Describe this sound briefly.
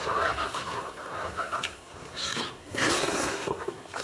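Two people eating rice and fish curry by hand: wet chewing and lip smacking, with fingers mixing rice on steel plates.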